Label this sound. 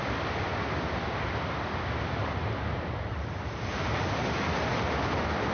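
surf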